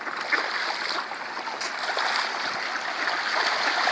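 Steady rush of flowing river water, with a few faint ticks and small splashes scattered through it.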